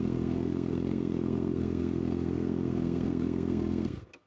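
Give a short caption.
Kawasaki Ninja inline-four sportbike engine through an M4 slip-on exhaust.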